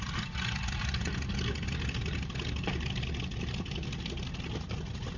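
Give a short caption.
B-25 Mitchell bomber's two radial engines running as it taxis past.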